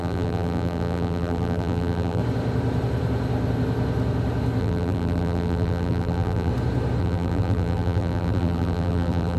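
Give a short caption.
Regional bus heard from inside the passenger cabin while under way: steady engine drone and road noise.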